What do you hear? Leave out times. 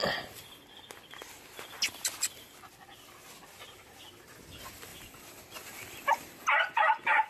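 Mostly low outdoor background with a few scattered faint sounds.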